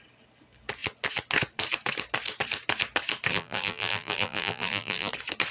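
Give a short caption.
Tarot deck being shuffled by hand: quick runs of crisp card-on-card flicks and clicks.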